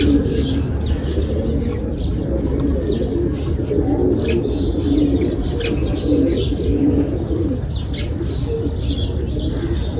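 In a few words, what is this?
pigeon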